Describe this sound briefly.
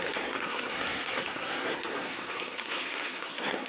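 Bicycle tyres rolling over sand and loose ground, a steady crunching hiss broken by a few sharp clicks and knocks from the bike.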